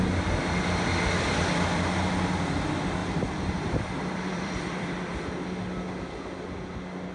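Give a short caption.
Class 158 diesel multiple unit pulling away under power. Its diesel engines run loud and steady.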